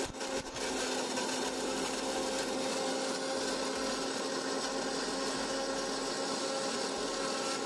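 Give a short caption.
Billion mixer grinder motor running at speed with a stainless steel jar full of Pulse hard candies, a steady motor whine under the loud rattling and grinding of the candies.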